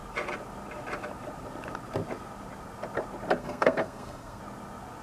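Soft scattered clicks and rustles of fingers handling thread at a sewing machine's thread guides and needle while threading it by hand, with a few sharper ticks a little under four seconds in; the machine itself is not running.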